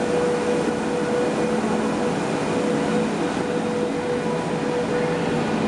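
Passenger coaches of an arriving express train rolling slowly past along the platform: a steady rumble of wheels on the rails with a steady hum underneath.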